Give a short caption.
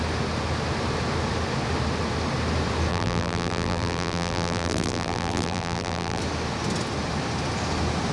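Go-kart engines idling together in a row with a steady low drone.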